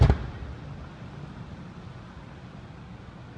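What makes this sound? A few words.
manhole explosion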